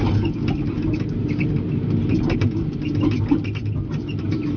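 Excavator's diesel engine running steadily, heard from inside the cab, with scattered light clicks and knocks over it as the boom and bucket move.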